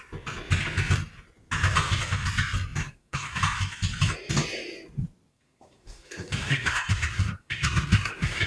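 Typing on a computer keyboard: runs of rapid key clicks in several bursts with short pauses between them.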